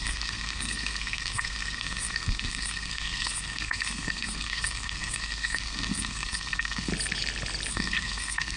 Aknysteles, Lithuania, underwater activity
underwater activity in a lake. hydrophones. and it's heard how auto is passing on the near road
28 June